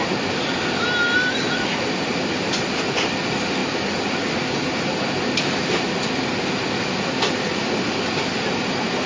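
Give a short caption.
Steady cabin noise inside an Airbus A380 on the ground: an even rumble of the engines and air conditioning.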